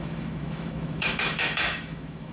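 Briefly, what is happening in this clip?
Kitchenware clattering while beaten egg is mixed into minced meat in a stainless steel bowl.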